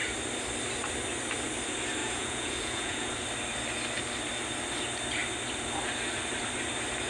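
Steady outdoor background of insects droning, with a thin, even high note over a hiss, and a few faint ticks about half a second in.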